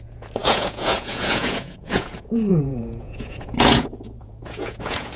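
Heavy brown paper bag being crinkled and torn open by hand, in irregular rustling bursts, with one sharper, louder rip about three and a half seconds in.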